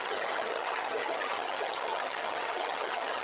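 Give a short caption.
A steady rush of noise like running water, with a bird repeating a short high chirp in two runs.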